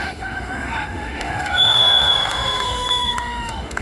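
Sideline spectators cheering and clapping at a children's soccer game, starting about two seconds in, with a long high-pitched note held above the cheers. It fades out just before the end.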